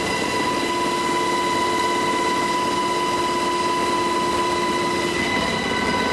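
UH-60 Black Hawk helicopter in flight, heard from inside the cabin: a loud, steady rush of rotor and engine noise with a steady high whine running through it.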